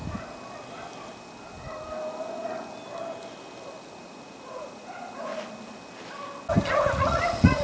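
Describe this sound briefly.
A pack of beagles baying while running a rabbit, their wavering voices faint and far off.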